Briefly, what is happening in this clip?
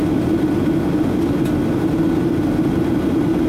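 Steady cabin noise inside a Boeing 737-800 during descent: its CFM56-7B turbofan engines and the airflow over the fuselage, heard from a window seat by the wing as one constant low drone.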